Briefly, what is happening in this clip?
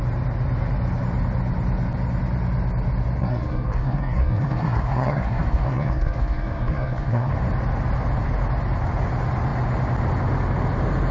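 Diesel engine of a parked Kenworth semi truck idling steadily.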